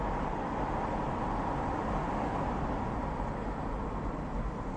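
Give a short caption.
Steady road and engine noise heard inside the cabin of a moving car as it drives through an underpass.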